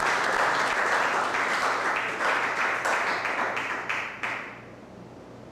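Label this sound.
audience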